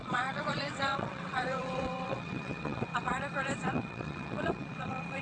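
A motor vehicle's engine running steadily, a constant low hum with a thin high whine, under a woman's voice talking in stretches.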